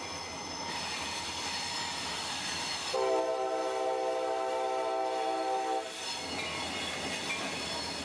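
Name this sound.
freight train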